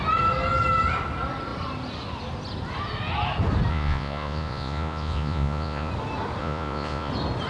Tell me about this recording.
Recorded from the rooftop corner on a (finally) sunny hot day in Berlin. Sony PCM-100, wide angle